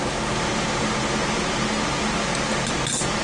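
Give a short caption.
Steady fan-like hum of the room at the workbench.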